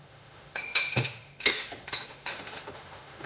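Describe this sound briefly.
Metal tools and parts knocked and set down against one another during work on the motorcycle's suspension springs: a string of sharp clinks and knocks, a few ringing briefly.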